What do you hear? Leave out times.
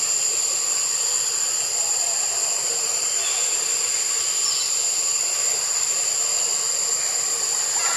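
Steady high-pitched insect drone.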